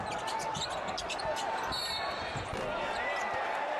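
Live basketball game sound on a hardwood court: the ball bouncing among many short knocks and a few brief high squeaks, over the steady murmur of an arena crowd.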